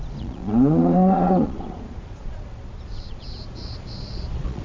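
A cow moos once, a call of about a second and a half that rises in pitch and then holds. A little later there are four short, high-pitched chirps in a row.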